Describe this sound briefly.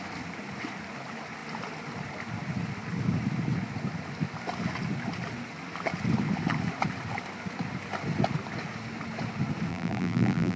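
German Shorthaired Pointer splashing and stamping in shallow pool water over a steady rush of moving water.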